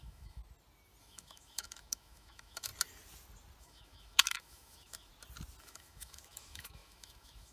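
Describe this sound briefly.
Screwdriver and hand tools clicking and tapping on a Husqvarna 236 chainsaw's plastic housing as its screws and bolts are undone: scattered sharp clicks.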